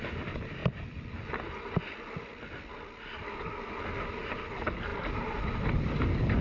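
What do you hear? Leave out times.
Mountain bike descending a dirt trail at speed.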